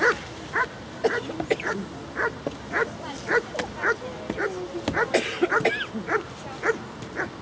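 German Shepherd Dog barking repeatedly at a protection helper in the hold-and-bark guarding exercise, about two barks a second.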